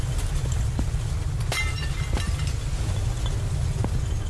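Volcano eruption sound: a loud, steady low rumble with scattered crackles and snaps over it, and one sharper crack about one and a half seconds in.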